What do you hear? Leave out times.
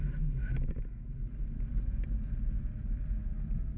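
Mini Cooper S R58's turbocharged four-cylinder engine at hard throttle, heard from inside the cabin. The revs climb in long steady runs, broken by several sharp drops as it changes gear.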